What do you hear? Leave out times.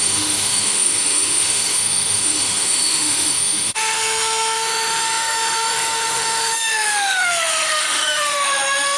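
Power tools working solid wood, one after another with abrupt cuts: a Porter-Cable belt sander whining with a wavering pitch.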